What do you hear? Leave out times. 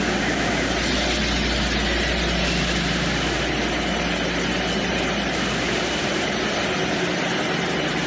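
Pet biscuit production line machinery running, a steady mechanical din of conveyors and drives.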